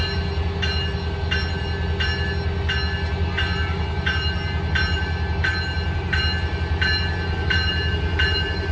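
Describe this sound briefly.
Pacific Surfliner's Siemens Charger diesel locomotive pulling a passenger train slowly past.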